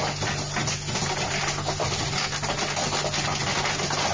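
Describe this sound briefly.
Commercial cube ice machine harvesting: ice cubes break loose from the vertical evaporator plate and clatter down into the storage bin as a continuous jumble of clinks, over a steady machine hum.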